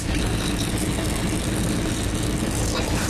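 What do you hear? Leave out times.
Gas welding torch flame hissing steadily as it heats a thin aluminium tube for brazing with an aluminium rod, over a steady low mechanical hum.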